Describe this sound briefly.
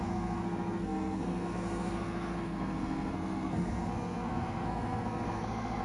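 Liebherr A 904 C Litronic wheeled excavator's diesel engine running steadily.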